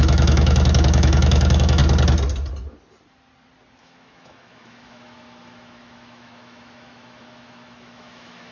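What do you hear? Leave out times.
Harley-Davidson Road Glide's V-twin engine being cranked by the starter in two short tries.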